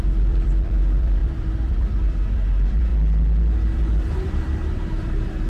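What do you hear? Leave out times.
Busy city street traffic.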